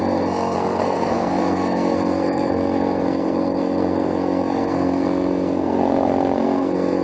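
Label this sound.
ATV engine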